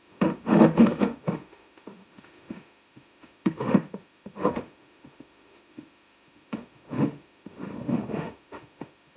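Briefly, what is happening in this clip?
Cardboard shipping box being handled and its flaps pulled open.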